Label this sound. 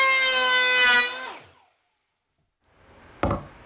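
electric planer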